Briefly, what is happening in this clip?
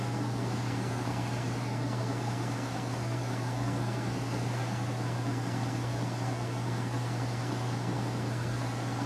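Kenmore 800 Series washing machine running with a steady low motor hum and an even whir, with no rhythm of agitation strokes.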